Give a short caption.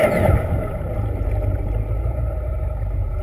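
Malibu VLX wakeboard boat's inboard engine and propeller heard underwater.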